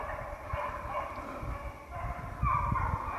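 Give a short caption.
Several black and tan coonhounds baying together in a long, overlapping chorus, the pack in full cry running a coyote.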